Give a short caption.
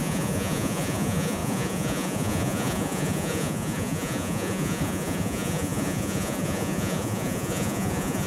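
Steam engine running steadily: a fast, even chuffing over a low rumble.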